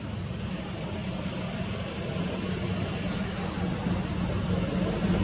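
Steady outdoor background noise, a low rumble under an even hiss, growing slightly louder toward the end.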